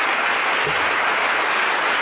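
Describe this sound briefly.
Large audience applauding.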